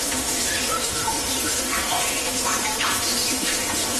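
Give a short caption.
Taps running into washroom sinks: a faint steady hiss of water with scattered small splashes and drips.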